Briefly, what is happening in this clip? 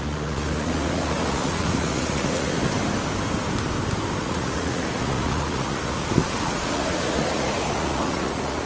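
Steady roadside traffic noise: a rumble of car and bus engines and tyres on a busy street.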